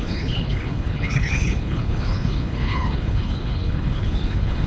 醉月湖, National Taiwan University - Bird sounds and Goose calls
At the university, Bird sounds, Goose calls, pigeon